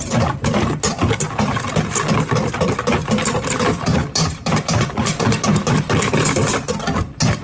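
Wire whisk beating a thin liquid marinade in a stainless steel bowl: a rapid rhythmic clatter of the wire loops against the metal sides, with splashing.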